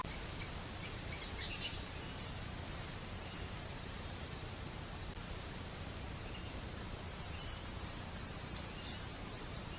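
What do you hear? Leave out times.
Forest ambience: a dense run of high, thin chirps, each sliding quickly downward, repeated many times.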